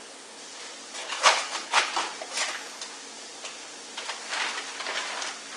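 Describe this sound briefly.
Plastic bag of bowtie pasta crinkling and rustling as it is opened and handled, with scattered clicks of handling.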